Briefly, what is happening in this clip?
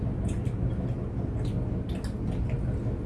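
People eating with their hands: chewing and mouth smacks and fingers picking meat off bones on glass plates, heard as a scatter of small irregular clicks and wet smacks over a steady low hum.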